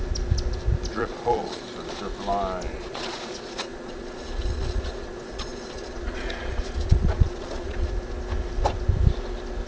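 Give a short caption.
Handling of thin wire garden stakes and a plastic bag while pinning drip irrigation lines: scattered light metal clinks, knocks and rustling.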